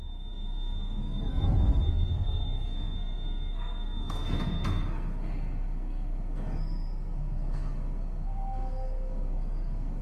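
Lyon funicular car's sliding doors closing at the station: a steady high warning tone sounds for about four and a half seconds over a low hum, with a loud clatter about one and a half seconds in and another about four and a half seconds in.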